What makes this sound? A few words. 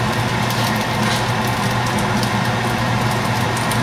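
motor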